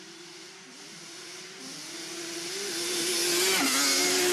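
Sport ATV engine accelerating hard toward the microphone, growing much louder over the last couple of seconds. Its note steps up and drops back as the rider shifts gears.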